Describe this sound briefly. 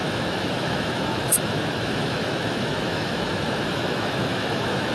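Muddy floodwater of a river in spate rushing past in a steady, loud torrent.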